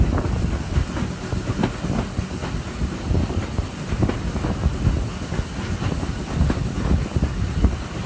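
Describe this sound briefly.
Steam-hauled heritage passenger train running, heard from a carriage window: a steady low rumble of wheels on track with scattered clicks from the rail joints.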